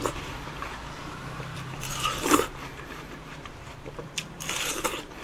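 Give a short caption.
Biting into and chewing a slice of watermelon close to the microphone.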